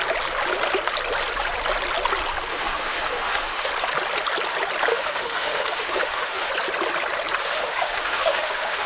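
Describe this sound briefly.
Shallow stream running over and between rocks, a steady babbling and trickling of water.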